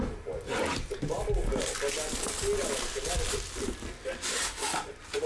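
Plastic wrap tearing and crinkling, with cardboard rustling and light knocks, as a sealed trading-card box is unwrapped and opened by hand.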